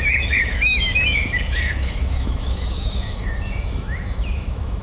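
Field recording of birds singing, many short quick chirps and twittering calls, over a steady low rumble; it cuts in abruptly.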